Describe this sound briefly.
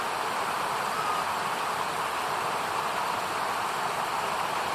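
Shallow mountain stream running over stones and rocks: a steady, even rush of water.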